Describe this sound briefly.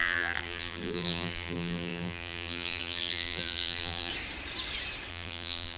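Woodland bird chorus: many small birds chirping and singing at once.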